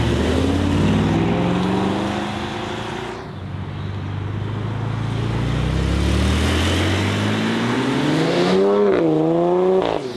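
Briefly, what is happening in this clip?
Mercedes-AMG SL63's 4.0-litre twin-turbo V8 accelerating hard in several separate runs, its note climbing in pitch through the gears again and again.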